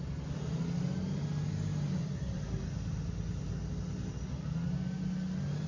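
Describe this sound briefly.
Engine of a VDL SB200 single-deck bus with a blown exhaust, heard from inside the cabin as the bus pulls away and accelerates. Its note climbs and drops back at each gear change of the Voith automatic gearbox, several times over. A faint high whine rises and falls alongside it.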